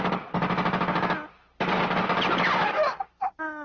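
Two bursts of rapid automatic gunfire from a film soundtrack, each a little over a second long, with a short pause between them. A falling whine runs through the second burst.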